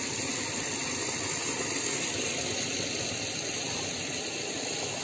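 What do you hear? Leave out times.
Water running into a holding tank.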